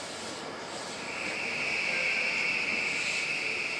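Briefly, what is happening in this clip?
Tokyu 2020 series electric train rolling slowly into the station with a steady rumble of wheels on rail.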